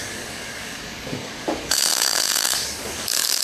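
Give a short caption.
Metal fabrication work.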